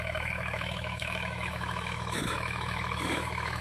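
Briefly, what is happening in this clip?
Sonalika DI 35 tractor's diesel engine droning steadily as it pulls a rotavator through the soil, heard across the field.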